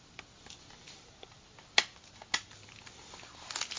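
Fingernail picking at a stubborn anti-theft sticker on a steelbook's packaging: faint scattered ticks and scratches, with two sharper clicks about two seconds in and half a second apart.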